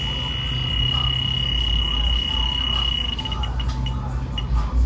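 Fieldpiece DR82 infrared refrigerant leak detector alarming: a steady high tone for about three and a half seconds, then breaking back into short beeps, signalling refrigerant at the probe tip. A low steady hum runs underneath.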